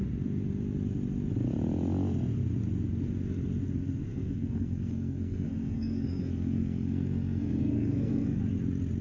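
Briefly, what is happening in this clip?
Sport motorcycle engine running at low road speed, its revs rising and falling with the throttle.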